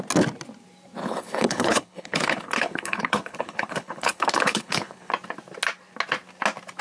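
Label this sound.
plastic packaging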